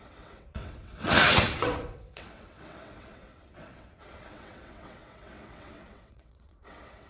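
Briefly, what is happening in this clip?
A chain of standing matchsticks burning, with a steady crackling hiss as the flame runs along them. There are several louder bursts where they flare up or a firecracker goes off.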